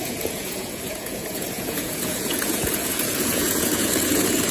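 N scale model freight train running along the track, its small motor and wheels making a steady noise that grows louder as the train comes close and passes.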